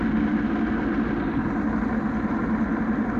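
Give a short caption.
Bass boat's outboard motor running steadily under way, with water and wind noise over it.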